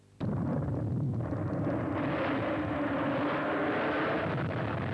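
A field of two-stroke racing sidecar outfits pulling away at the start of a race. After a brief near-silence, the engine noise comes in suddenly about half a second in and builds to a steady blend of many engines, fullest from about two seconds in.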